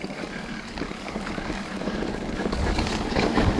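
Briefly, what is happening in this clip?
Specialized Turbo Levo electric mountain bike riding down a dirt singletrack: the tyres run over the dirt while the frame and drivetrain rattle and clatter over bumps.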